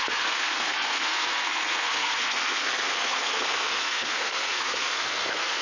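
A small brook running over bedrock: a steady sound of flowing water, with a few faint knocks.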